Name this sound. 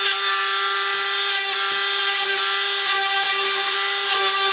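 rotary tool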